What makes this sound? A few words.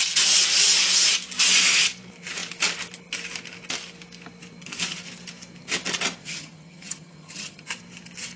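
cooking spray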